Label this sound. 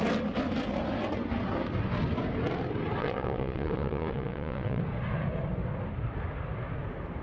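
fighter jet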